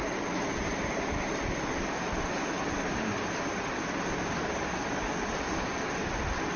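Steady background room noise with a faint high hiss and soft, irregular low rumbles, and a brief faint sound near the end.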